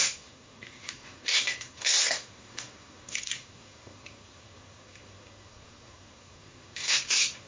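A Baikal IZH MP-53M spring-piston air pistol, its mainspring beveled and moly-greased, fires once with a sharp crack at the start, sending a pellet through a chronograph at about 402 fps. A run of smaller clicks and clacks follows over the next few seconds, and a quick double clack comes near the end.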